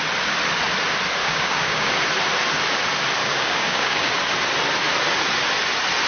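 Lionel post-war steam locomotive, No. 1655, running a heavy train of freight cars around three-rail O-gauge track: a steady, even rushing rumble of wheels on the rails and the locomotive's motor.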